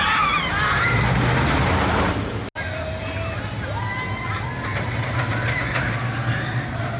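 A roller coaster train rumbling along its track overhead, swelling to its loudest about one to two seconds in, with high squeals above the rumble. After an abrupt cut, a steadier rumble of a ride train moving on its track, with short high squealing tones.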